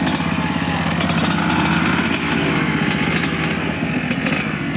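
Enduro dirt bike engine running steadily with a rapid pulsing drone, under load as the bike climbs a steep dirt slope.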